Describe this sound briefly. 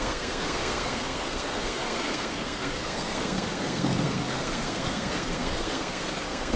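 Heavy rain drumming steadily on a car's roof and windscreen, heard from inside the cabin, with a few brief low rumbles swelling up along the way.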